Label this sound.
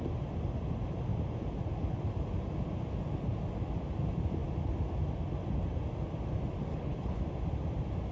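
wind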